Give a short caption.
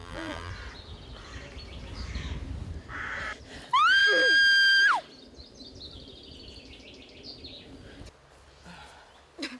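A woman screaming and crying out repeatedly, in short harsh cries and gliding wails.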